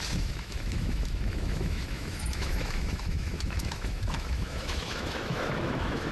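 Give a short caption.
Wind buffeting the microphone at speed over the clatter of a mountain bike descending a rough, muddy downhill trail: tyres, chain and suspension rattling over ruts and bumps.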